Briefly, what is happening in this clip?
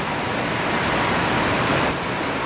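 Steady rush of city street traffic noise.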